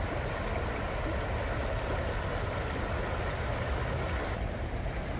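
Shallow creek rippling over a stony bed: a steady rush of running water that turns a little softer just before four and a half seconds in.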